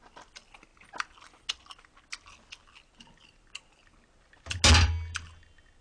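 Small scattered mouth clicks and chewing noises of a person eating, then sipping from a glass, with one loud sudden burst with a deep rumble about four and a half seconds in, close to the microphone.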